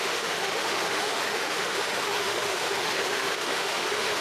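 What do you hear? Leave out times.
A small mountain stream running over a low cascade of logs and branches: a steady, even rush of water that does not change.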